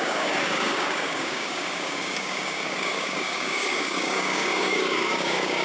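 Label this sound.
engine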